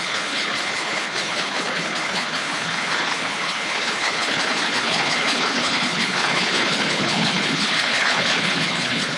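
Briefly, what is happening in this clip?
Tri-ang Hornby 00-gauge model steam locomotive running steadily on track, its tender's chuff-chuff sound box giving a fast, even hissing chuff as the scraper rubs on the rear axle, over a steady whine from the electric motor and the clicking of wheels on the rail joints.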